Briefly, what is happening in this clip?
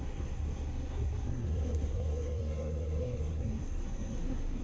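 John Deere 8520 tractor's six-cylinder diesel running steadily at road speed, a deep even hum with a faint high whine above it.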